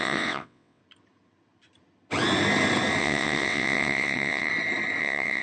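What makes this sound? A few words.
blender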